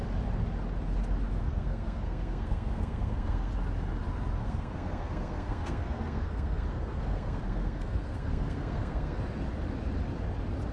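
Steady low outdoor rumble, with no clear single source standing out.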